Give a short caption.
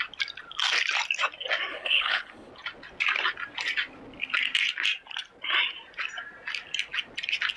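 Close-miked eating of pani puri: hollow, crisp fried puri shells crunching and cracking in the mouth, with wet chewing of the water-filled puris, in irregular bursts.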